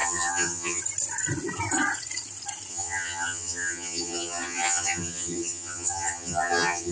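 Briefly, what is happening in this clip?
Potatoes and onion-spice masala frying in oil in a kadhai, sizzling and bubbling with a crackle. A few sharp clicks stand out.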